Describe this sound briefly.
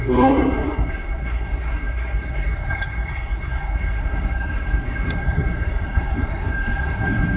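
Air horn of a Union Pacific GE ES44AC diesel locomotive leading a freight train, sounded for a grade crossing.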